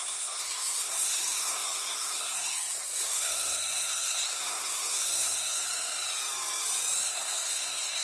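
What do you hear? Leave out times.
Duratrax Evader RC truck's Titan electric motor whining at high revs while the truck spins donuts in a shallow puddle, its pitch swinging up and down with the throttle.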